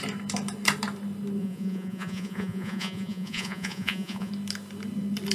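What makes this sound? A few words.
sauce sachet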